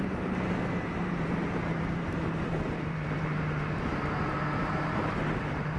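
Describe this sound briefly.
Motorcycle engine running at highway speed under a heavy rush of wind. Its note sags slowly.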